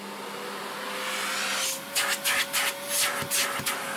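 Sebo C2 Total canister vacuum cleaner's 1500-watt motor running, its whine rising slightly and then holding steady. From about two seconds in come about seven short, loud rushes of air through the suction as the suction is tested.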